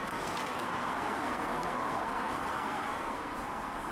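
Street traffic: a passing vehicle's noise swells to its loudest about two seconds in and then eases off.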